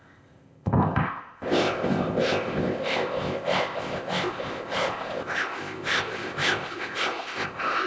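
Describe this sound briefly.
Western hand saw cutting through cherry board in three long runs of quick, rhythmic push-and-pull strokes, with short pauses between runs.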